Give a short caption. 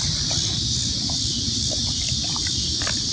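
A steady chorus of insects, with faint, scattered short clicks of a German Shepherd chewing a frozen raw chicken foot.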